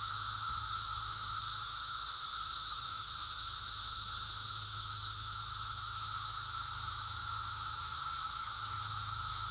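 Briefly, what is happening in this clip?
Brood X periodical cicadas in full chorus: a loud, unbroken wall of sound with a high steady whine and a lower steady drone together.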